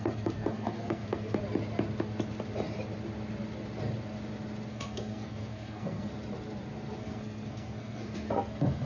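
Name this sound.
tapping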